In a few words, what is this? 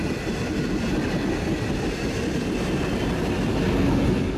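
steam train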